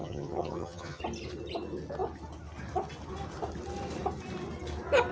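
Chickens clucking softly among a feeding flock of poultry, with scattered short calls and one louder call about four and a half seconds in.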